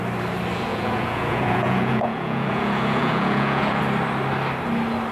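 A steady low mechanical hum, with a utensil stirring and scraping wet grated carrot filling in a stainless steel bowl; two light clinks of the utensil against the bowl about one and a half seconds in.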